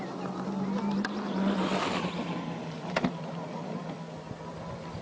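Electric motorcycle with an in-wheel hub motor riding past and away over grass: a steady low motor hum, with a rush of tyre and air noise that swells to its loudest about two seconds in and then fades. Three sharp clicks are heard along the way.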